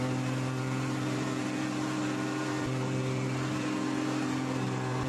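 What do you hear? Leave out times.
Combination jointer-thickness planer running under load, its cutterhead planing a glued-up walnut and pine board and throwing off shavings. The motor gives a steady hum under a loud hiss of cutting.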